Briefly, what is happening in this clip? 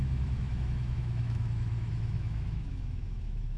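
Scania OmniCity CN94UA city bus engine running.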